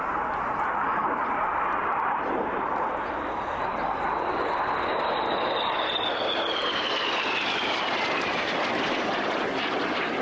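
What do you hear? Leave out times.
BAE Hawk T1 jet with its single Adour turbofan flying past.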